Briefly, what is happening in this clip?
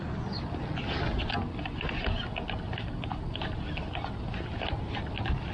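Baitcasting reel and rod being worked by hand.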